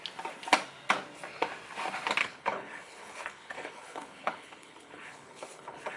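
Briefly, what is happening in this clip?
Hands working soft bread dough in a plastic bowl: irregular soft pats and squishes, with light knocks and scrapes as the bowl shifts on the countertop.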